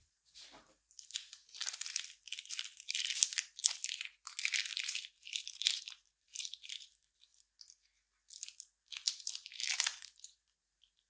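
Clear slime being squeezed out of a plastic piping bag: the bag crinkles and the slime crackles in a run of short bursts, stopping about ten and a half seconds in.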